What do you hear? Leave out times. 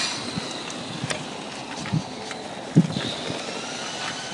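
Street traffic noise.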